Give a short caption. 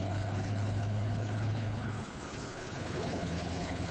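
Heavy vehicle's engine heard from inside the cab, pulling uphill under load.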